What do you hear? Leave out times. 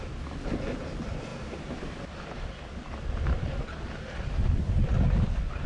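Hardtail mountain bike on Maxxis tubeless tyres rolling along a dirt trail.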